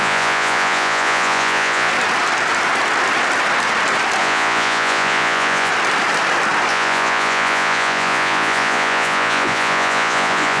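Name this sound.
applause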